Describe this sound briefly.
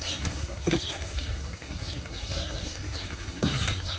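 Many small birds chirping in a busy, continuous twitter, over a steady low rumble with a few short knocks.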